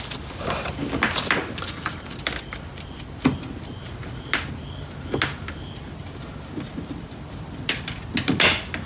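Scattered light clicks, taps and rattles of hands working at a car's plastic lower rear spoiler and its wiring, with a louder run of clicks near the end.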